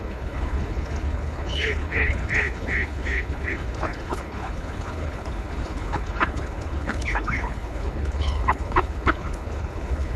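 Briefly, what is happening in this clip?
Ducks and geese calling.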